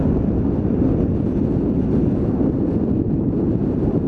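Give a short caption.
Wind rushing over a helmet-mounted GoPro's microphone as a skier runs downhill through deep snow: a loud, steady, low rumble.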